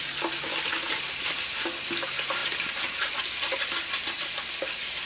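Kitchen tap water running steadily onto a nonstick crisper tray in a stainless steel sink, with a silicone spatula lightly scraping baked-on residue from the tray's worn coating.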